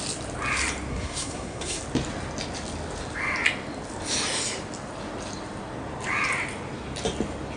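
Close-up eating sounds: fingers mixing rice with cooked greens on a steel plate, and soft clicks and smacks of chewing. A crow caws three times, about three seconds apart.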